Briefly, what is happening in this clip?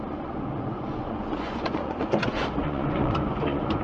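Steady vehicle running noise.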